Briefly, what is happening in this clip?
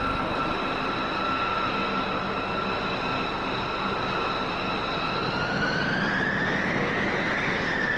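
Northrop Grumman B-2 Spirit's four General Electric F118 turbofan engines whining as the bomber taxis past at low power. The high whine holds steady.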